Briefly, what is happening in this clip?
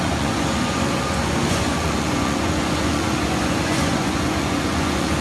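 Junjin JJRZ50-5.16HP truck-mounted concrete boom pump running steadily under load while pumping concrete.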